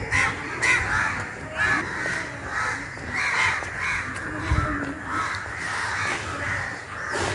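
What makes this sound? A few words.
crow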